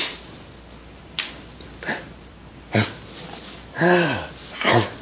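Short breathy voice sounds: a breathy exhale at the start, then a few brief grunt-like vocal sounds, the longest about four seconds in with a falling pitch.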